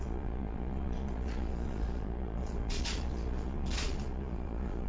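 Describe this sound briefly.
Crisp pani puri shells being cracked open by hand and eaten, with a few short crackly crunches.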